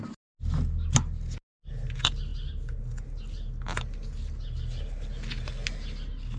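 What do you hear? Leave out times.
Scattered clicks and clinks of a wrench and plastic wiring connectors being worked onto a skid steer engine.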